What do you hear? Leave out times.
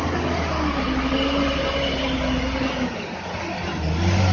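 Diesel engine of a light cargo truck labouring at low speed through deep, sucking mud.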